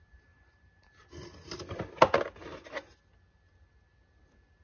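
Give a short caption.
Fingers handling plastic toy engines close to the microphone: scattered sharp plastic clicks and taps, a few of them loud.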